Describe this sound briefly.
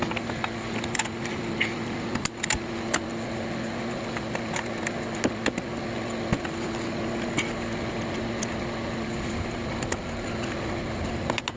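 Vehicle engine droning steadily heard from inside the cab while driving.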